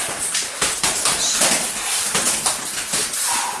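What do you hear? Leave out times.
Sparring in a boxing ring: gloves landing punches and blocks, and feet shuffling and stamping on the ring floor, in a run of irregular slaps and thuds.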